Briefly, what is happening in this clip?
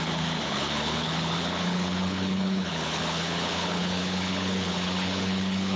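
Built Cummins diesel in a Dodge Ram pickup making a pull on a chassis dyno. The engine note climbs in steps.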